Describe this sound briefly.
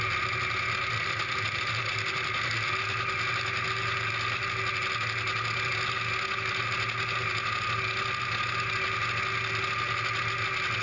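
A Top Fuel dragster's supercharged nitromethane V8 idling steadily at the starting line, with no revving.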